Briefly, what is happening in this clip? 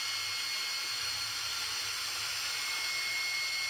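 Small handheld hair dryer running steadily, a loud rushing hiss with a high whine, heating a tablet's front to soften the screen adhesive.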